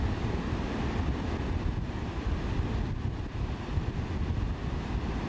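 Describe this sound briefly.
Wind buffeting the microphone, a heavy low rumble, over the steady rush of rough surf breaking on a sandy beach.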